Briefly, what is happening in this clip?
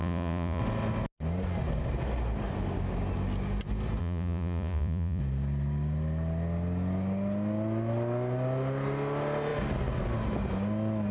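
Ferrari 308 GTSi's V8 through a stage-two Tubi exhaust, heard from inside the open-top cabin on the move.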